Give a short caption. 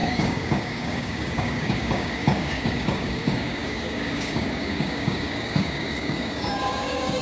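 A London Underground S7 Stock train running along the track, its wheels clacking irregularly over the rail joints, with a faint steady high whine above.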